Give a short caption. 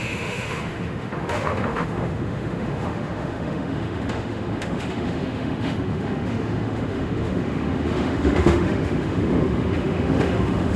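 Circular sawmill running: the headsaw blade spins with a steady high whine while the log carriage rolls along its track, with a few sharp clanks from the carriage and log-handling gear.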